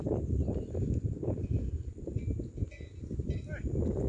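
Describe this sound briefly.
Wind buffeting the microphone in uneven gusts: a low, rumbling noise that rises and falls.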